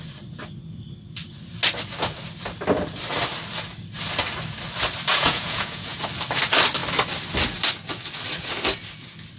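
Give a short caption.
Plastic bubble wrap being handled and pulled off a horn bell: irregular crinkling and rustling with occasional sharp snaps, pausing briefly now and then.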